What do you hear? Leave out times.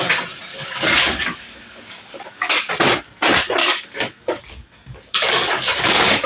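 Trash being handled and pushed into a trash can: irregular rustling and knocks.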